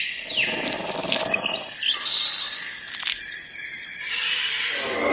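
Sound-designed jungle ambience: bird calls and chirps over a steady high hiss, swelling into a fuller wash of sound a little after four seconds in.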